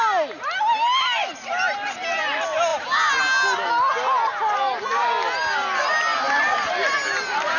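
Many overlapping high-pitched voices, children and spectators shouting and calling out at once, continuously, with no single clear words.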